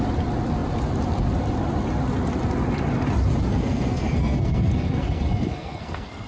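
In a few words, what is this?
fire engine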